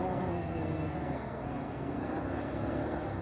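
Bajaj Pulsar 220F's single-cylinder engine running as the motorcycle rides slowly through street traffic, its pitch rising and falling a little with the throttle.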